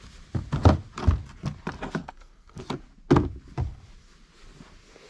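Irregular thumps and knocks of things being moved about while someone searches for the other sneaker of a pair; the loudest thump comes a little over three seconds in.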